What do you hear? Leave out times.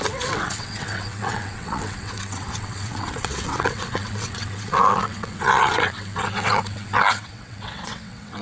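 Weimaraner puppies calling.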